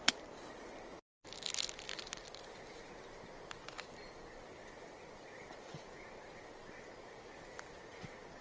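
A knife knocks once on a wooden cutting board as its blade goes through a peach. Then comes a short crackly tearing as the peach halves are twisted apart by hand. Underneath is a faint, steady outdoor insect drone.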